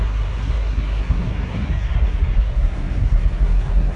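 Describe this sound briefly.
A car passing close by on a city street.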